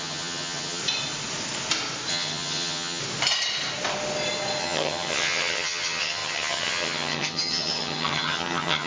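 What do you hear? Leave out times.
Metal-workshop noise: steel handlebar tubes knocking and clinking against the bending machine and the steel jig plate in scattered sharp strikes, over a steady noisy background.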